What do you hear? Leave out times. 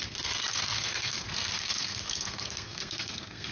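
Plastic cover film on an adhesive diamond-painting canvas crinkling and crackling as it is handled and pulled back from the very sticky glue, in irregular bursts.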